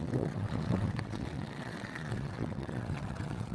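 Outdoor street ambience made up mostly of a low, uneven rumble, with wind buffeting the microphone.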